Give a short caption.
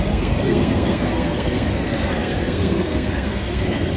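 Freight train of tank cars and boxcars passing close by.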